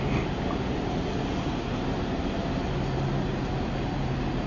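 Steady noise of Metro light-rail trains standing at a station platform, with a low steady hum that comes in about two and a half seconds in and fades about two seconds later.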